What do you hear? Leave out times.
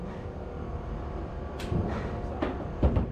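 Pneumatic wheel guns firing in short, loud bursts during a practice wheel change on an Oreca LMP2 race car.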